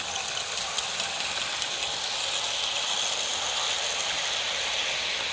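OO gauge model trains running along the track: the steady rolling and rattling of wheels on rail and the locomotive's running gear. It grows a little louder about midway as a train passes close by.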